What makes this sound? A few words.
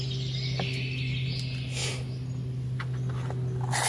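birds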